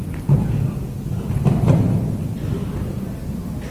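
Horse's hooves thudding on the sand footing of an indoor arena while cantering, with a heavier thud about half a second in and a louder cluster of thuds around two seconds in.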